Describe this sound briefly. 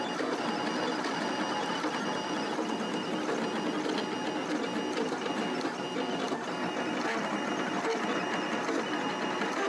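FDM 3D printer's stepper motors whining and whirring steadily, with small ticks from quick changes of direction, as the hot end traces the first layer of a gear bearing at reduced speed.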